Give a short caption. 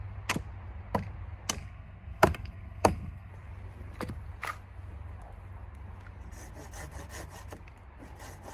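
A hatchet chopping into a pine log.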